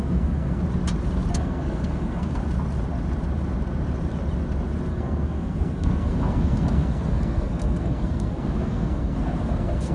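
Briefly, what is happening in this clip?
Vehicle driving through a dust storm, heard from inside the cab.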